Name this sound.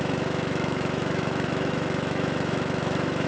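lawnmower engine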